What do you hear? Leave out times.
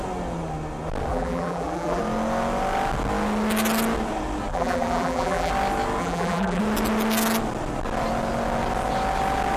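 Rally car engine heard from inside the cabin.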